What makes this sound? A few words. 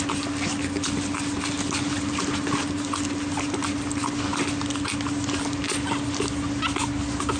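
puppy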